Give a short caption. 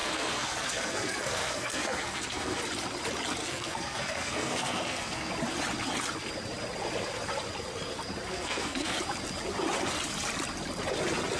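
Shallow rocky stream running and splashing, with feet wading through the water and scattered sharp splashes and knocks.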